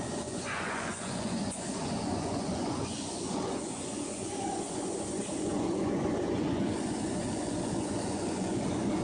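Automatic grinding and plate-washing machine for metal discs running steadily: a loud, continuous mechanical clatter and hum. A short hiss comes about half a second in.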